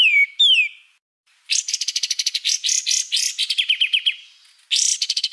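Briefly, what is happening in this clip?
A kapas tembak songbird singing loudly in bursts of rapid, high repeated notes.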